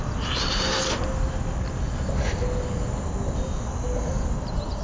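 Steady high-pitched insect drone over a low rumble of wind on the microphone, with a brief hiss about half a second in.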